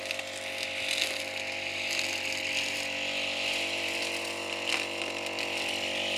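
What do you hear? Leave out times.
Petrol brush cutter's small engine running at a steady speed, an even hum that holds one pitch throughout.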